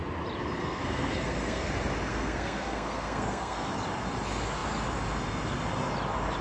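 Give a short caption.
Street traffic: a steady mix of passing vehicle engines and tyre noise.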